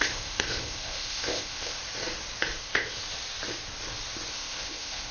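Stir-frying in a wok: a steady, soft sizzle of chopped onion frying with chicken and carrots, while a wooden spatula scrapes and taps against the pan about twice a second.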